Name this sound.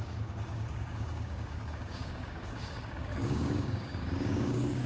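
truck engine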